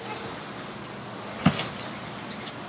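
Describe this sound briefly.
Mostly quiet.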